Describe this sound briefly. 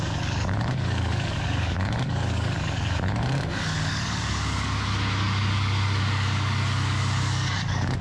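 Big diesel truck engine through a large open side exhaust pipe.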